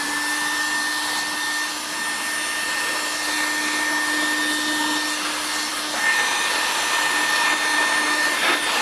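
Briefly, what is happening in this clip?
A small electric blower motor running steadily with a high whine.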